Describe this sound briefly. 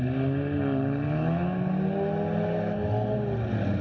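Several front-wheel-drive stock car engines revving up and down, overlapping one another as the cars race and jostle around the track.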